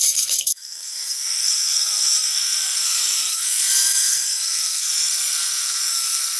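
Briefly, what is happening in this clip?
A few short scratching strokes as a pointed steel scribe marks a cutting line on a rusty steel chopper blade.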